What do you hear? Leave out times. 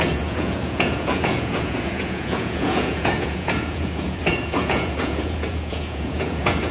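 Broad-gauge passenger coaches rolling past as a train pulls out, the wheels clicking over rail joints above a steady rumble.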